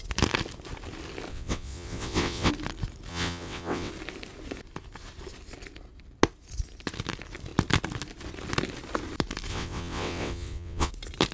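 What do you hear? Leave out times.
Blocks of fresh gym chalk crushed and crumbled by hand over a bowl of loose chalk powder: dry, soft crunching broken by sharp crackles and snaps at irregular moments.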